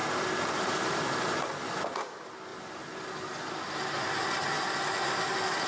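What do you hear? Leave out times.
Vertical milling machine running, its spindle turning an end mill that plunges into a paper-covered plastic blank, with the cutting sound coming and going as the tool is fed in and backed out.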